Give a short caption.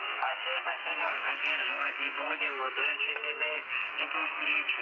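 A voice transmission on the 40-meter amateur band received in lower sideband through a Radtel RT-950 Pro handheld's speaker. The voice is narrow, cut off below and above, over a steady hiss of band noise.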